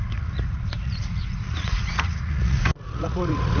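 Outdoor field ambience: a steady low rumble with a few short high bird calls. It cuts off abruptly about three seconds in, and a man's voice starts up near the end.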